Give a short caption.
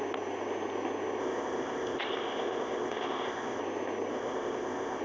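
Steady hiss and low hum on the in-car dashcam audio of a parked police cruiser.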